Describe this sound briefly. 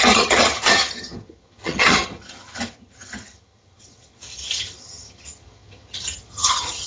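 Eating at a table: metal spoons and chopsticks clinking against ceramic bowls.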